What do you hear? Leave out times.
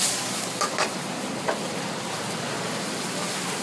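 Fried rice sizzling in a hot pan as it is stir-fried.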